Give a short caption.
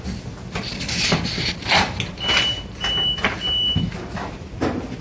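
University library ambience: scattered sharp knocks and clicks over a low steady hum.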